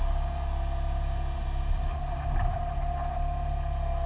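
Mini excavator's diesel engine running steadily under working load, heard from inside the cab, with a steady high whine over the low rumble.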